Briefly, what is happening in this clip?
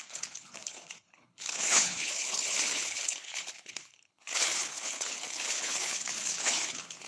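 Clear plastic bags crinkling and rustling as they are handled, in irregular stretches broken by short pauses.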